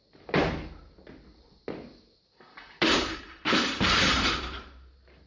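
Loaded barbell with rubber bumper plates hitting the lifting platform. A heavy thud comes about half a second in, then more thuds and rattles as the bar bounces and settles, the loudest just past the middle.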